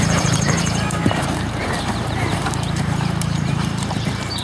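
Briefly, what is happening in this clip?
Hoofbeats of a bay horse trotting under a rider on dirt arena footing.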